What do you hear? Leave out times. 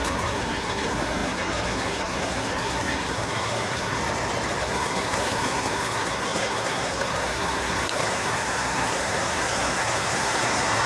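A car engine idling steadily.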